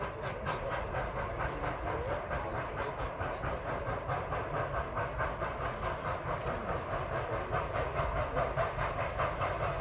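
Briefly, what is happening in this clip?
Nickel Plate Road 765, a 2-8-4 Berkshire steam locomotive, approaching under power: its exhaust chuffs in a fast, steady beat that grows steadily louder as it nears.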